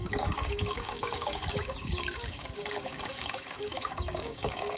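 Water poured from a plastic jug through a plastic strainer of squeezed passion fruit pulp, trickling into a metal pot of juice, with juice still running and dripping from the strainer after the pour; faint and irregular, with small patters and clicks.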